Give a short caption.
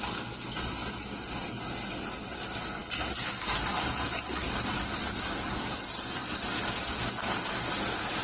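Coated chicken strips dropped into hot oil, sizzling as they deep-fry.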